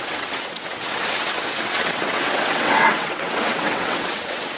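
Plastic bubble wrap rustling and crinkling as it is handled and pulled at, a dense crackly noise that goes on throughout.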